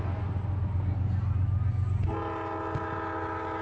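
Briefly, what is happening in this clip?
Chorded train horn sounding three long blasts.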